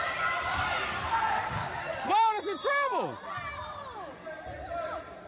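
A basketball bouncing on a hardwood gym floor during play, over a steady murmur of crowd voices in a large echoing gym. The loudest moment is a short burst of shouting about two seconds in.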